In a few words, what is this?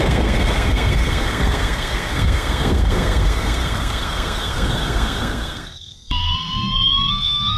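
thunderstorm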